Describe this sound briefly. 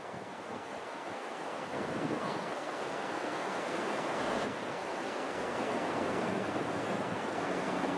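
Ocean surf washing on the beach, with wind blowing across the microphone.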